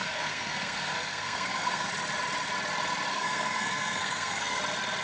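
Steady mechanical hum with a faint high whine, unchanging throughout.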